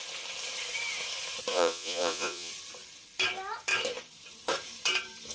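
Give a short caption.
Chicken pieces sizzling as they fry in oil in an aluminium pot.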